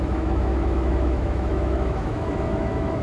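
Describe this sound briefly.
A 2022 Nova Bus LFS city bus under way, heard from inside the cabin: its Cummins L9 inline-six diesel and Allison six-speed automatic drivetrain make a steady low drone whose pitch shifts up and down, with a few sharp clicks.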